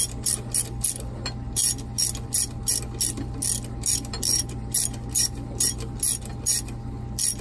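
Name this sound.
ratchet wrench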